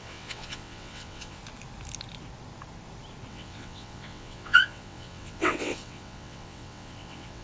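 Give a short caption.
Two-week-old puppies squeaking in their sleep.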